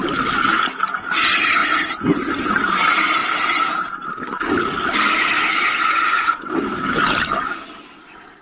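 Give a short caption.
Diver breathing underwater through a regulator fed by a surface compressor hose: repeated rushes of inhaled air with a whining tone, and gurgling exhaled bubbles.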